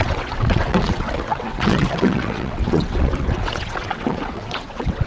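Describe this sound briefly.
Flowing river water splashing around a paddled kayak or canoe, with wind buffeting the microphone in uneven gusts.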